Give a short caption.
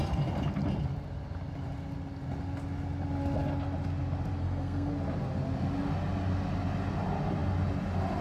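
Liebherr R 946 crawler excavator's diesel engine running steadily under load, with wavering whines as it swings and works the bucket.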